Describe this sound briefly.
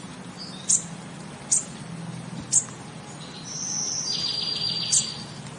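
Small songbirds chirping.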